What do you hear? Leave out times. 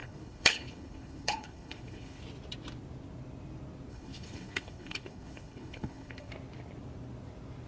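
A handful of sharp metallic clicks and clinks from a steel tape measure being handled against steel angle iron.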